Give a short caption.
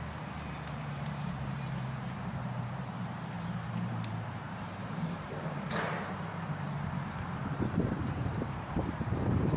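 Outdoor roadside ambience.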